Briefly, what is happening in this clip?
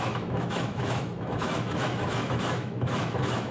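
Carrot being grated on a metal box grater.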